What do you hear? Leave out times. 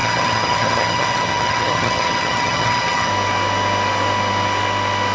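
Electric pump of a Pulcino plate filter running steadily, pushing mead through fine 0.7-micron filter plates.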